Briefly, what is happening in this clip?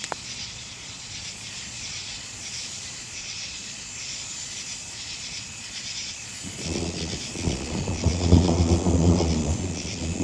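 Steady chorus of night insects, a high pulsing chirring.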